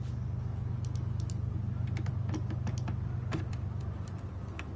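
Hand tool tightening the metal clamp on a snorkel head: a string of small, irregular clicks and ticks, over a steady low hum.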